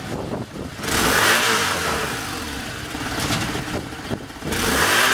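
Motor vehicle engine running, swelling louder twice: about a second in and again near the end.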